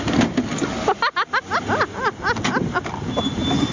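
Engines straining as a Lada Niva is dragged out of a river on a tow strap, with water sloshing around the wheels. Several people yell and whoop excitedly partway through.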